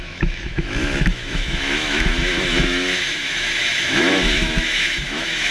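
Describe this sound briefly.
Motocross dirt bike engine revving up and falling back again and again as the throttle is worked through corners and straights, heard from the rider's helmet.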